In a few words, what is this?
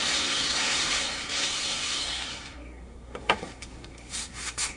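electric screwdriver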